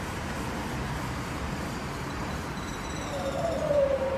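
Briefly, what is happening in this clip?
Commercial front-load washing machine running as its drum tumbles laundry: a steady motor whine over the hum of the turning drum.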